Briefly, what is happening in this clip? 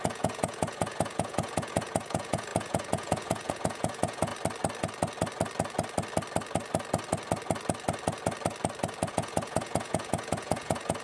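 Vintage Isami 2 HP single-cylinder stationary engine running steadily, its open flywheels spinning.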